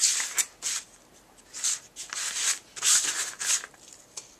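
A paper envelope being folded down and slid into place by hand on a cutting mat: several short rustling, rubbing strokes of paper, with a few light taps between them.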